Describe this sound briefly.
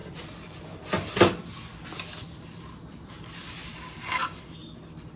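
Handling noise as a disk drive is lifted out of a metal computer chassis.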